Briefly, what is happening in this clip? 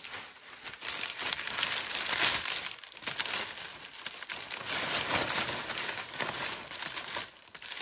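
Steady rustling and crinkling, with irregular louder crackles.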